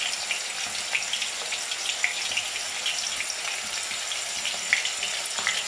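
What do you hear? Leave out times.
Brinjal (eggplant) slices deep-frying in hot coconut oil in a metal wok: a steady sizzle crackling with many small pops.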